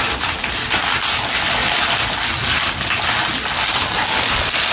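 Clear plastic wrapping crinkling and rustling as hands pull at it, in faint irregular crackles.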